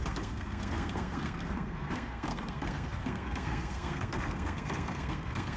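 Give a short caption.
Garbage truck diesel engine revving hard while the automated side-arm loader works.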